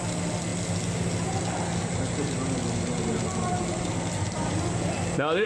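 Lampworking bench torch flame burning with a steady hiss, over a low steady hum.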